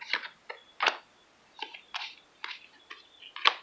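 Magic: The Gathering cards being flipped one by one through a hand-held stack: a string of faint, irregular snaps and ticks of card stock, about ten of them, the loudest near the end.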